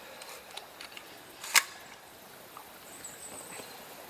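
A scoped hunting rifle being handled and set aside in a tree stand: a few faint clicks, then one sharp click just under two seconds in.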